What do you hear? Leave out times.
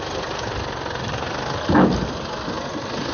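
Road traffic: vehicle engines and tyres passing at low speed.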